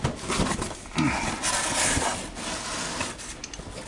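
A box cutter slitting the packing tape on a cardboard box and the flaps being pulled open, with crumpled newspaper packing rustling inside. The loudest, noisiest stretch comes between about one and two and a half seconds in, among scattered clicks and knocks.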